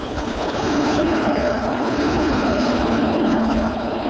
Soundscapes > Urban
ratikka16 copy
traffic, tram, vehicle